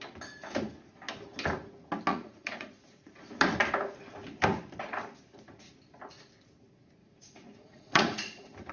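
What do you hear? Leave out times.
Foosball game in play: irregular sharp clacks and knocks as the ball strikes the plastic players and the table walls and the rods slam and rattle.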